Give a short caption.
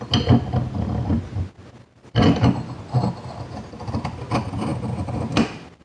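Steel parts being handled: a tapered roller bearing and sleeve slid along the pinion shaft of a Volvo AWD angle gear, scraping and clinking metal on metal in a few bursts.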